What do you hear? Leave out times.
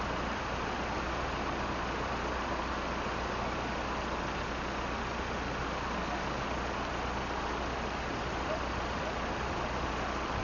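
Steady road-traffic noise with a constant low rumble and no distinct event.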